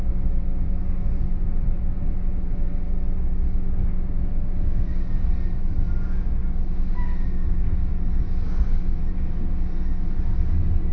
Su'ao Township, Yilan County - Yilan Line
Local Train, from Xinma Station to Su'ao Station, Binaural recordings, Zoom H4n+ Soundman OKM II
Yilan County, Taiwan, 7 November